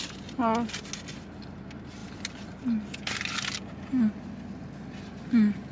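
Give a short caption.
A woman's short appreciative "mm" sounds, four of them, while tasting food.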